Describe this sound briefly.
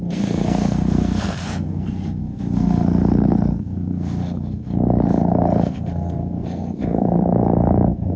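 Tabby cat purring up close.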